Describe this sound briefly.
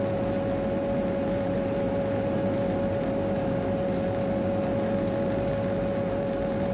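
Cat 140G road grader's six-cylinder diesel engine running steadily as the machine drives along, heard from inside the cab, with a steady high whine over the engine noise.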